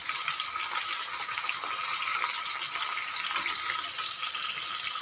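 Pieces of marinated rohu fish shallow-frying in hot oil in a pan: a steady sizzling hiss with fine crackles, the fish nearly done and crisp.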